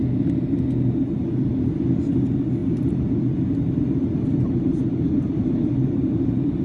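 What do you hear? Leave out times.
Steady cabin noise inside a Boeing 737 airliner on its approach: engine and airflow noise through the fuselage, a loud, even, low rumble.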